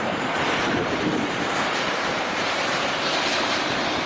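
Jet engines of an Airbus A330 airliner passing low over a runway: a steady, loud rush of noise, with wind on the microphone.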